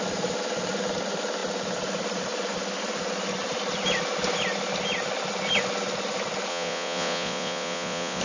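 A small generator turned by water runs with a steady buzzing hum. Several short falling chirps come in the second half.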